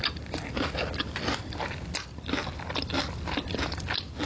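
Chewing a crispy fried hash brown: an irregular run of sharp crunches as the mouthful is chewed.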